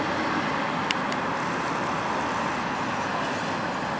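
Steady street traffic noise, a continuous even rumble and hiss, with two faint clicks about a second in.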